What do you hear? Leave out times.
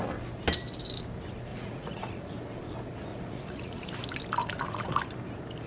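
A glass cachaça bottle is opened and the drink poured into a glass.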